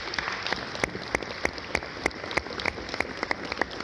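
Audience applauding, with one person close by clapping loudly about three times a second over the crowd's claps.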